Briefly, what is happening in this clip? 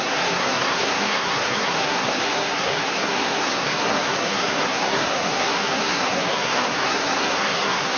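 Mountain stream swollen with snowmelt, rushing over small waterfalls: a steady, unbroken rush of water.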